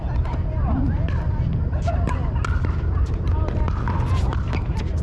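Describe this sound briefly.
Sharp plastic pops of pickleball paddles hitting the ball and the ball bouncing on the hard court, scattered at irregular times, over people talking and a steady low rumble.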